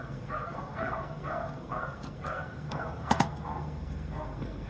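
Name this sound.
animal calls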